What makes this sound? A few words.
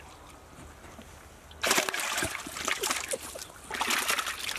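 fish splashing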